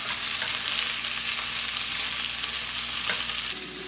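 Green beans sizzling in hot oil in a stainless steel pan, stirred with a metal spatula, with a couple of sharp clicks of the spatula against the pan.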